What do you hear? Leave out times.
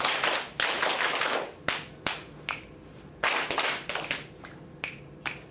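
Call-and-response body-percussion rhythms of finger snaps and hand claps: a teacher sets a short rhythm and a class of children echoes it back together, their snaps and claps landing as ragged, smeared bursts.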